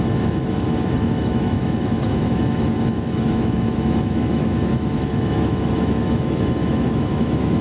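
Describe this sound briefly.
Cabin noise of a Boeing 737-800 climbing out after take-off, heard from a window seat beside the engine: the CFM56-7B turbofans running steadily, a deep rush of engine and airflow noise with a constant hum and a few held tones on top.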